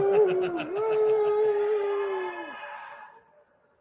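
Conference crowd calling out hello in reply: one voice holds a long drawn-out shout for about three seconds, over a scatter of other voices and claps, fading out near the end.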